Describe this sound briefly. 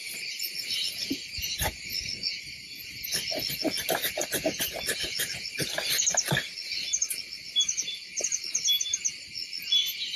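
Shekwasha citrus branches being cut by hand.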